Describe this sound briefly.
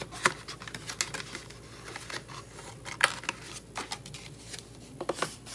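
Thin cardboard and paper handled up close: a card photo frame being folded and a photo card slid into it, giving scattered soft clicks, scrapes and rustles.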